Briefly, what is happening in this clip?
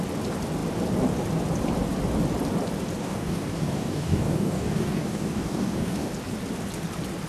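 Thunder rumbling over steady rain.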